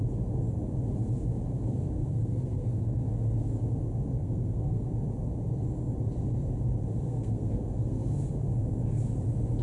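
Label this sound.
billiard balls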